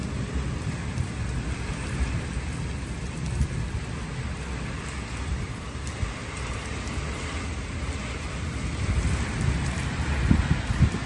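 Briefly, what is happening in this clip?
Steady rain falling on a paved courtyard and trees.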